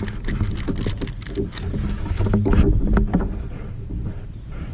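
Handling noise on a plastic fishing kayak: an irregular run of clicks, knocks and light thumps as gear is worked on the deck, with short squeaks among them and the heaviest thumps about three seconds in.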